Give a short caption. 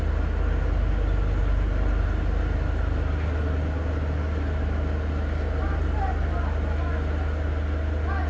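A steady low hum throughout.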